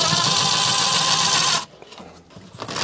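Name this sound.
cordless drill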